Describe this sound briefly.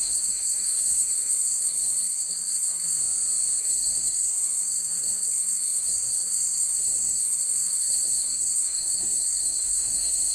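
A dense, steady chorus of summer insects: an unbroken high-pitched shrill drone.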